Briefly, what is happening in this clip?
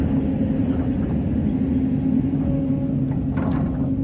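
Hyundai hydraulic excavator's diesel engine running steadily with a constant low tone, as the bucket digs into a dirt bank. Scattered short knocks and clicks come through as the bucket teeth strike soil and stones.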